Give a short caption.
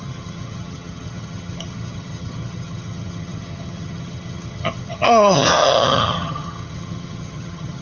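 Two short, loud gasp-like vocal outbursts over a steady low hum.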